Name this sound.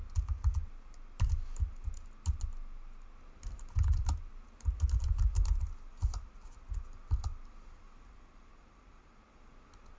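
keyboard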